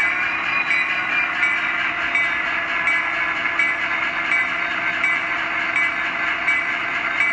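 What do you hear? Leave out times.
ESU DCC sound decoder in a Kato N scale MP36 playing diesel prime-mover sound through its tiny speaker, as the model locomotive creeps along.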